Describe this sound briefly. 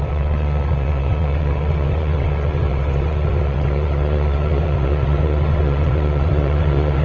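Kubota BX compact tractor's three-cylinder diesel engine running steadily while working a rear snow blade.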